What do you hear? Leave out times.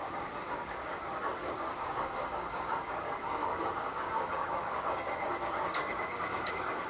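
Tinplate model trains running on their metal track, a steady, continuous clatter of motors and wheels.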